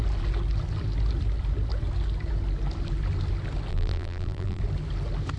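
A small boat under way: its motor running steadily, with water rushing along the hull.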